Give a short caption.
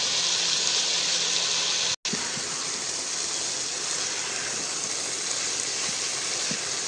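Green beans sizzling as they fry in hot oil in a pot: a steady hiss.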